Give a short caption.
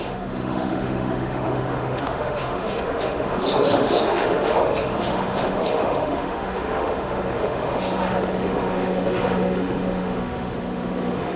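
A bird gives several rapid series of short, high chirps.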